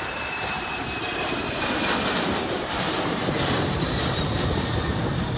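Jet airliner engines running loud as the plane passes close by, a steady rumble under a high whine that slowly falls in pitch.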